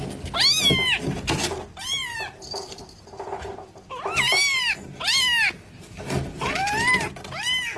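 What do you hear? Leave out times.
A kitten meowing again and again: about eight short, high-pitched meows that rise and fall in pitch.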